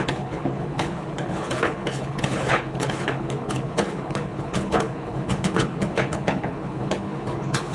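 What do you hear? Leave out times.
Two metal spatulas chopping and scraping on the steel cold plate of a rolled-ice-cream pan, working a poured cream base as it freezes.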